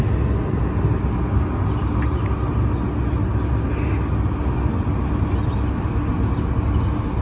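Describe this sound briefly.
Steady low rumble of distant vehicles, with a few faint bird chirps.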